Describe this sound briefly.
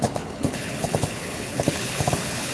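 Automated flashlight tail-cap assembly machine running: a busy, irregular patter of small mechanical clicks and knocks over a steady machine din.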